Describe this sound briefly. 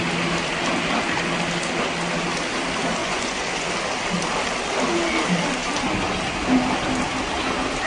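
Heavy rain falling steadily, a constant even hiss of downpour on foliage and roofs.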